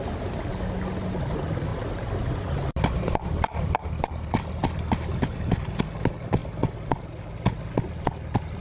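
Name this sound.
mortar and pestle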